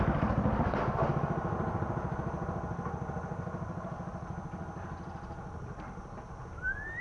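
Motorcycle engine running with a rapid, even pulsing, loudest at the start and fading steadily away. A short rising chirp about six and a half seconds in.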